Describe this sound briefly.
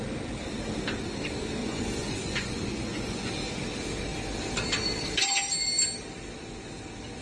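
Steady workshop machinery hum with scattered sharp metallic clinks of hand tools on the diffusion pump's bolts, and a quick cluster of louder clinks late on.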